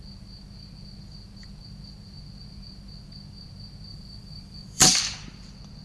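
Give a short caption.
A single shot from an AirForce air rifle.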